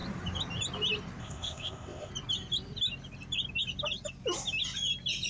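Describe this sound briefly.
Chicks peeping on and on in rapid, short, high peeps.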